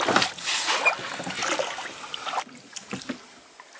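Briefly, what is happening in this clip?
Rowing a small boat: oar blades swishing and splashing in the water in uneven strokes, with a few sharp knocks.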